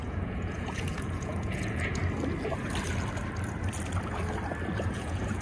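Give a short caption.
Paddle strokes dipping and splashing beside an inflatable tandem kayak, with water trickling off the blades and small knocks, over a steady low rumble.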